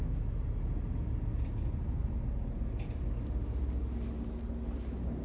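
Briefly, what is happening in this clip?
Inside a Kravtex-Kühne Credo Econell 12 low-floor bus on the move: steady engine and road rumble.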